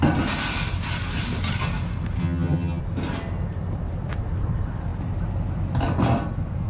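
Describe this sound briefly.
Metal clanking and scraping in a few short bursts.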